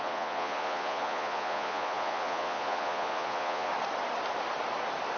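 Steady, even background hiss with no distinct sounds over it.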